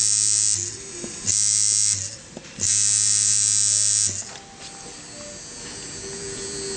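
Coil tattoo machine buzzing in three short runs, the last one longest, as it is switched on and off from its power supply.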